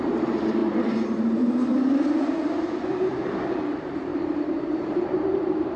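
Formula 1 car's turbo V6 engine running loud as the car passes; its pitch drops over the first two seconds, then climbs steadily as it pulls away. A single sharp click near the end.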